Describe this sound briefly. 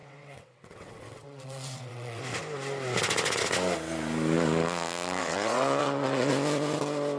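Opel Corsa Rally4's turbocharged three-cylinder engine at full throttle as the rally car approaches and passes, rising in pitch through each gear and dropping at each shift.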